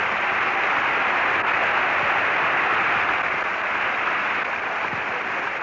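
Audience applause, a steady wash of clapping that eases slightly near the end.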